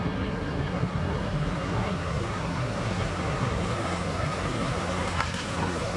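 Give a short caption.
Case crawler bulldozer's diesel engine running steadily under load as the dozer works the dirt trail.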